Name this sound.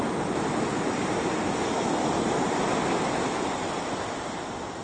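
ocean waves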